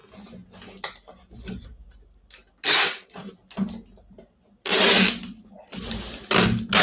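Scotch packing tape pulled off a handheld tape gun and run across a small cardboard box to seal it. About two and a half seconds in come several noisy tape runs of about half a second each, after light taps and handling of the box.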